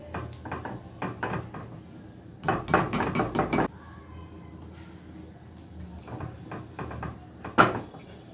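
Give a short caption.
Wire whisk beating thick chocolate batter in a glass bowl, its wires clinking and scraping against the glass stroke by stroke.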